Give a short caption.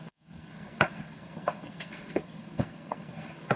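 Kitchen knife cutting through a block of grilling cheese and knocking on a wooden cutting board: irregular sharp taps, some in quick pairs, over a faint steady low hum.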